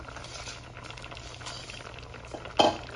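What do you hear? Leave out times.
Cream sauce with chicken and spinach simmering and bubbling in a stainless steel pot, over a steady low hum.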